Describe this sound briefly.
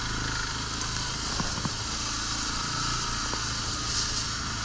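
ATV engine running steadily as the quad rides a rough dirt trail.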